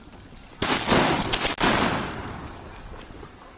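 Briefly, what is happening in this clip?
Four shotgun shots.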